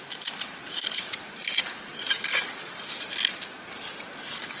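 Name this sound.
knife on wood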